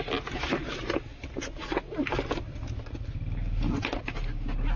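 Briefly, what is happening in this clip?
Cardboard box being handled and shifted on a car seat: repeated scrapes, taps and knocks of the cardboard, with a low rumble underneath at times.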